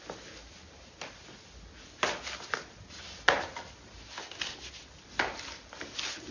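Rubber-soled fur slide sandals tapping and scuffing on a tiled floor as the wearer shifts her feet: a string of irregular soft knocks, the loudest about three and a half seconds in.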